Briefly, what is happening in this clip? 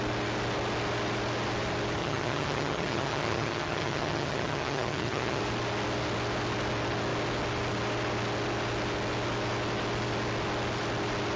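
A small propeller aircraft's engine droning at steady revs in flight, with a constant rush of air noise. Nothing changes in level or pitch throughout.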